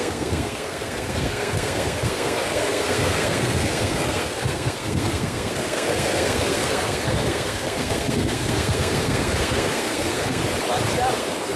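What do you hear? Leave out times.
Sea waves washing ashore, with gusts of wind buffeting the microphone.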